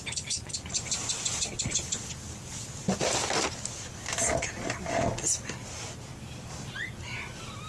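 A quick run of short breathy puffs or clicks, about seven a second for two seconds, then three stronger breathy bursts, as a woman works over a struggling newborn cockapoo puppy to get it breathing. A couple of faint rising puppy squeaks come near the end.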